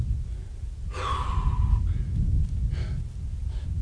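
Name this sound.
breathing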